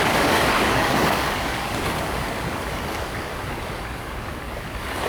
湖下海堤, Jinning Township - the waves and wind
sound of the waves, Crowing sound
Zoom H2n MS+XY